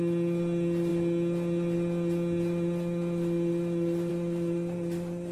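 A man humming a long, steady 'mmm' on one low pitch with his lips closed, breathing out through the nose: the bee-like hum of Bhramari pranayama. The hum softens slightly and stops near the end as the breath runs out.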